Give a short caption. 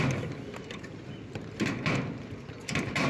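Hand lever punch squeezed onto thin corrugated metal roof sheeting to punch a rivet hole: a series of sharp metallic clicks and snaps as the jaws close and the sheet gives.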